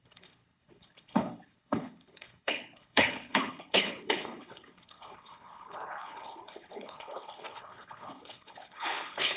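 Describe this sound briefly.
Cooked white beans slid and scraped from a plastic bowl into a pot of wet stew.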